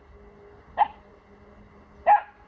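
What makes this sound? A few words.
dog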